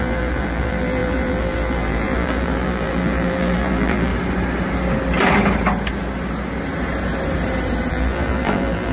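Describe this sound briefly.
Kobelco SK200 excavator's diesel engine running steadily under working load.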